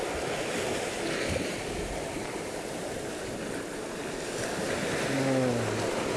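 Ocean surf breaking and washing up a sandy beach: a steady, loud rush of waves.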